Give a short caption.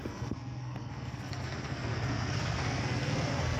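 Motorcycle being ridden on the road.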